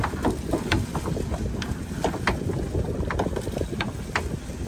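Small fishing boat out on the water: a steady low rumble with frequent, irregular sharp knocks.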